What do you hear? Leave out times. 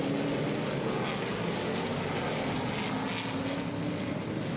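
Modified stock cars' V8 engines at racing speed: several engines overlapping in a loud, continuous drone, their pitches wavering as the cars come round.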